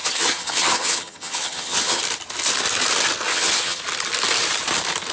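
Paper packaging crinkling and rustling as it is handled and unwrapped by hand, with a quick run of sharp crackles.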